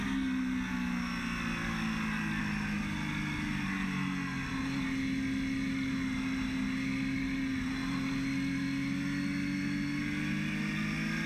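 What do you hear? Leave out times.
Triumph Daytona 675's three-cylinder engine, heard from on board, running hard at a high, mostly steady pitch.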